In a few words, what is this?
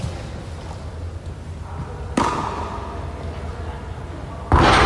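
basketball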